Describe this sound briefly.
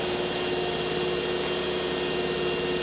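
Hankyu electric train standing at the platform with its doors open, its onboard equipment humming steadily.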